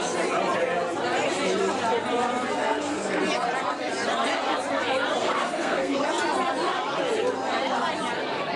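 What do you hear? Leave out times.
Crowd chatter: many people talking at once, a dense steady babble with no single voice standing out.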